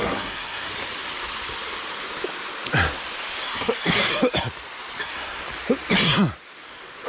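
A person coughing hard, three loud coughs about two and a half, three and a half and five and a half seconds in, over the steady rush of a small stream.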